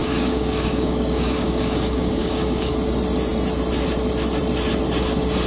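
Airbrush spraying thinned hobby paint, a steady hiss with a low steady hum beneath it.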